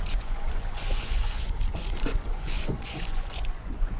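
Wind buffeting the microphone as a heavy low rumble, with water splashing around a small boat in stretches that come and go every second or so.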